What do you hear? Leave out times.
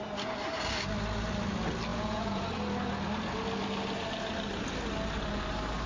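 A DFSK mini truck's small engine running and pulling away, its pitch rising and falling as it moves off through the gears.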